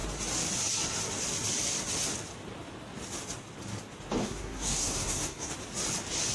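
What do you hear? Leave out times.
A small rubber-bladed squeegee wiper swishes in repeated quick strokes across the glass of a solar panel, spreading a thin sealing coat over the cracks.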